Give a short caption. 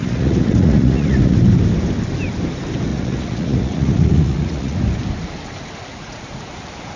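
Heavy rain falling steadily.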